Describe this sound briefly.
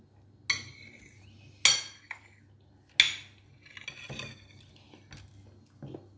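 Cutlery clinking and scraping against a plate during a meal, with chewing between the strokes; scattered short, sharp clinks.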